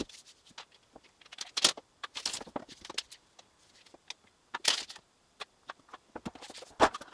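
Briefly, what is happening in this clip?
Scattered knocks and scrapes of handling and moving about.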